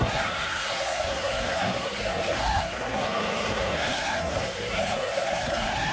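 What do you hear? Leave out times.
Four Emax ECO II 2306 1700kv brushless motors on an FPV racing quad, spinning Gemfan three-blade props on a 6S battery, whining and swooping up and down in pitch with the throttle.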